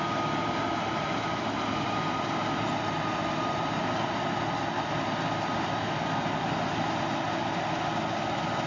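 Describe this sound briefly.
Claas Lexion 480 combine harvester working at full load while harvesting winter barley: engine and threshing machinery running steadily, with a constant whine over the rumble.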